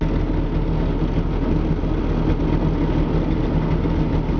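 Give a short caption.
DKW 3=6's three-cylinder two-stroke engine running steadily at idle, heard from inside the cabin.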